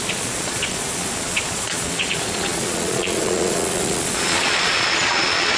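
Marsh bird ambience: scattered short, sharp chip notes. About four seconds in, a louder steady hiss comes in, carrying a thin, high buzzing tone that breaks off now and then.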